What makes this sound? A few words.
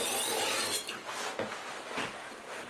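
knife sharpening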